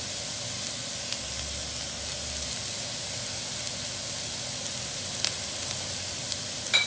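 Fried onions, green chillies and shredded cooked chicken sizzling steadily in hot oil in a pan. A brief clatter comes near the end.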